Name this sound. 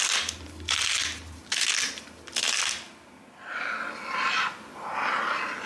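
salt mill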